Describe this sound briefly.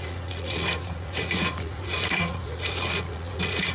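Metal clinks and knocks as a mower's ribbed aluminium roller, its steel shaft and its geared drive assembly are handled and fitted together.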